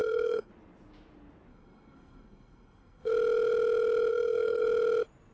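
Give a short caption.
Telephone ringback tone.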